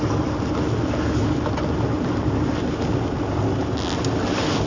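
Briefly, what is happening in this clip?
Sailboat's inboard engine idling in gear with a steady low hum, under wind noise on the microphone.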